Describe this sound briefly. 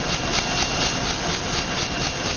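CT-9914 left-handed wicketer, a plastic bag-making machine, running at speed.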